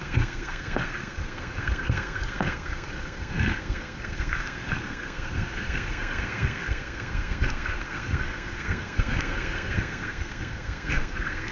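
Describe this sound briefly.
Stand-up paddleboard being paddled: steady water wash and lapping.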